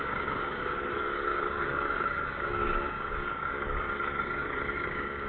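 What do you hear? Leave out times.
Steady drone of an idling engine, running evenly with a few constant hum tones.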